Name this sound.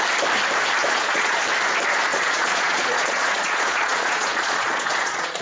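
audience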